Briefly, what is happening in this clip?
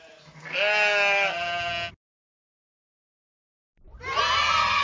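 Four long, wavering, bleat-like vocal cries one after another, a brief dead silence.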